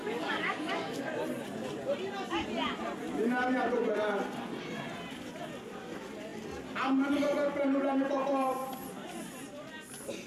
Togbe Tawiah St, Ho, Ghana - church of ARS beginning of service
It was just after darkness fell we arrived at the church. Service was in the open air and a big fire was lightning the place. There we portrets of Wovenu and a small amplifier with microphone.